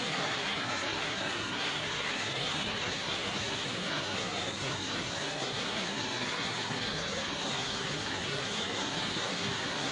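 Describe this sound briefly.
Muddy flash-flood water rushing down a rocky hillside stream bed, a steady, unbroken rush of noise.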